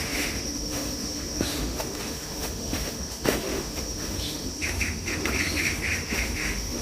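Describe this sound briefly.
Insects trilling in a steady high-pitched tone.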